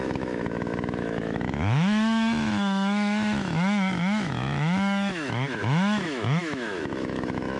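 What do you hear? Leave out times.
Two-stroke chainsaw cutting maple limbs in two runs at full throttle, dropping to idle between them.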